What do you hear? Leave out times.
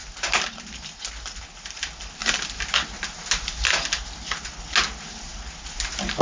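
Small scattered clicks and taps of hands working wire through a plastic in-line lamp switch.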